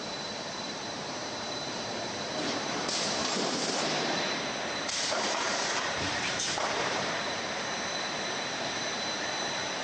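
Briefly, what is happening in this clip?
KINGJIME KJH40 cut-to-length line running.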